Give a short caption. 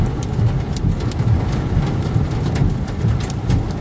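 Heavy rain pelting a moving car's roof and windshield, heard from inside the cabin: a dense, steady hiss of drops with many sharp individual hits, over a low rumble of tyres on the wet road.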